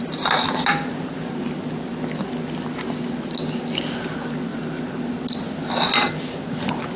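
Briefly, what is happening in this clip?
A puppy eating dry kibble from a bowl: scattered small crunches and chewing.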